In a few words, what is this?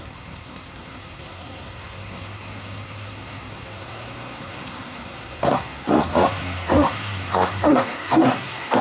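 car engine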